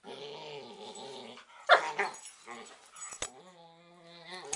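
Two dogs playfighting, growling and snarling at each other: a wavering growl, two loud sharp snarls about two seconds in, then one long, even-pitched drawn-out growl near the end.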